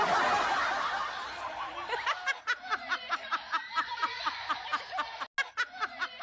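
Laughter: a dense stretch of laughing at first, then an even, rapid 'ha-ha-ha' of about four laughs a second.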